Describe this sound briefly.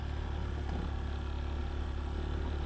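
Yamaha Serow 250's air-cooled single-cylinder four-stroke engine running steadily while the bike is ridden.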